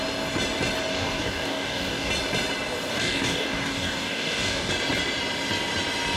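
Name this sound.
passenger train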